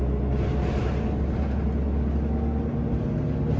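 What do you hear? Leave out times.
City transit bus heard from inside the passenger cabin, moving along the street.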